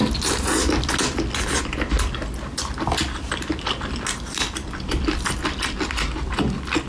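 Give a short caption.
A person chewing and biting very tender pork rib meat, with many irregular wet mouth clicks and smacks.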